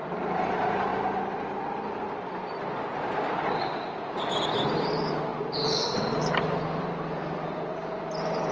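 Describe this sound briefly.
Go-kart engine running, its pitch rising and falling as the kart speeds up and slows down.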